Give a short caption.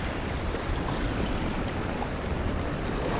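Surf washing against the rocks of a jetty, with wind on the microphone.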